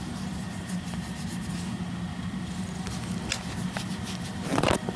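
Close handling noise from a cat headbutting and rubbing against a petting hand and the phone: faint rustling, one sharp tap about three and a half seconds in, then a short burst of rubbing and another tap near the end.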